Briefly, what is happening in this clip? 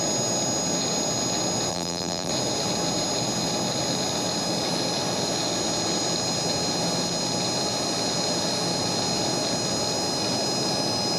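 Dasom A-60L CNC engraving machine's high-speed spindle running steadily while a micro end mill cuts a metal mould plate under liquid coolant. It is a steady high whine with several held tones over an even cutting hiss, unchanging throughout.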